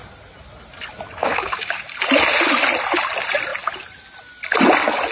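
Water splashing and sloshing, in a spell of about two seconds starting about a second in, then a sharper, louder splash near the end.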